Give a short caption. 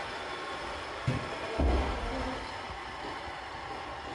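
A few dull thumps.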